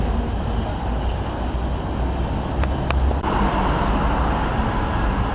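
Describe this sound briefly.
Steady city road traffic, cars driving past a junction.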